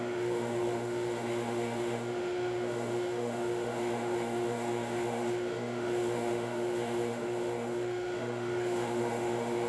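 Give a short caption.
Bench grinder running steadily with a wire wheel, a copper ingot held against it: a constant motor hum under the rasp of wire bristles scrubbing the metal.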